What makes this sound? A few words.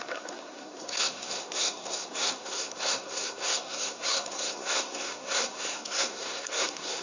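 hand saw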